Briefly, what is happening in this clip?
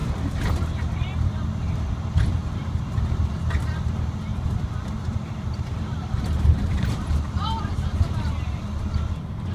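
Diesel engine of a 2006 IC CE300 school bus, a Navistar DT466E, running steadily under way, heard from inside the driver's cab as a low drone. Occasional knocks and rattles from the bus body come through over it.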